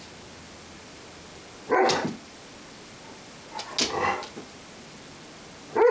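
Greater Swiss Mountain Dog barking three times, about two seconds apart, in short single barks.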